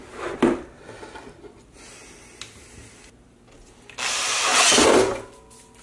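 Makita 18V cordless drill drilling into a plastic lid, a loud burst of about a second and a half that builds and stops, in the last part. Before it, a sharp knock and soft handling noises.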